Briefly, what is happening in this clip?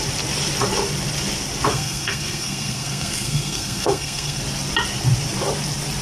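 Meat and liver frying in a pot with a faint steady sizzle, stirred with a wooden spatula. Scattered sharp clicks and light knocks come at irregular moments.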